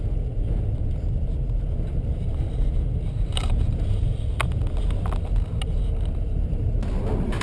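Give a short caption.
Passenger train running, heard from inside the carriage by the window.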